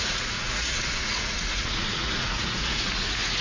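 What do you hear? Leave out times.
Thin slices of meat sizzling in a hot cast-iron skillet: a steady crackling hiss.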